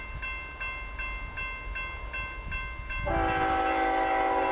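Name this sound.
train horn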